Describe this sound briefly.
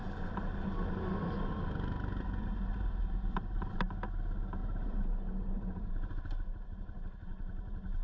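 Honda 125 dirt bike engine running while the bike is ridden, its pitch rising and falling with the throttle.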